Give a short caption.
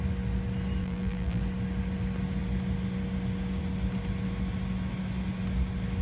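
Cabin sound of an Embraer ERJ-175's General Electric CF34 turbofans at taxi power, heard over the wing.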